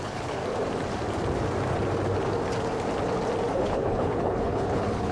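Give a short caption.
Light rain pattering over steady traffic noise from vehicles on a city bridge and freeway.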